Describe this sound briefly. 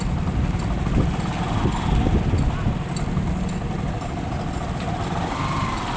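Motorcycle engine running while riding slowly through congested traffic, other vehicles' engines around it. The engine pitch rises and falls with the throttle.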